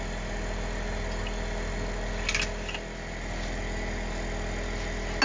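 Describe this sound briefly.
Steady hum and hiss of a gas hob burner lit at medium heat.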